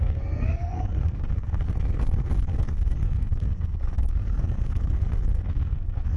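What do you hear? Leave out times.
Traxxas Slash VXL RC truck heard from a camera mounted on it: a heavy rumble from the chassis and tyres running over gravel and grass. The brushless electric motor's whine rises and falls in pitch several times as the throttle changes.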